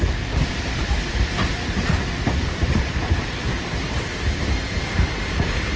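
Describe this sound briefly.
Hiroden Green Mover Max articulated low-floor tram pulling into the stop, its running gear rumbling steadily while the wheels knock irregularly over the rail joints and points, with a faint steady whine above.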